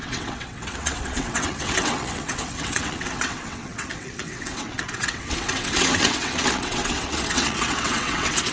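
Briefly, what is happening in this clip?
Wire shopping cart rolling across a hard concrete store floor, its wheels and metal basket rattling continuously.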